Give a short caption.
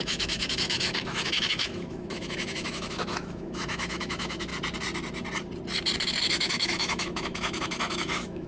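Hand-sanding the edges of a cured carbon fiber ornament with a sheet of sandpaper.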